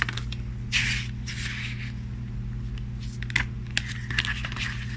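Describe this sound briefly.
Thin paper instruction booklets handled and their pages flipped, making faint, irregular short rustles and crinkles.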